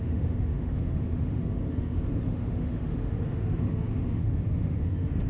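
Steady interior road noise of a vehicle driving on a snow-covered highway: a constant low rumble of engine and tyres with a faint steady hum, heard from inside the cab.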